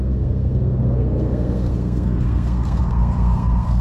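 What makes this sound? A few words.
engine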